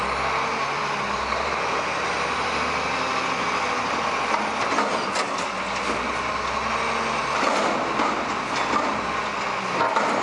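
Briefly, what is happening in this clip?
Front-loader garbage truck's diesel engine running as it pulls up to a dumpster and its hydraulic forks lift the container over the cab.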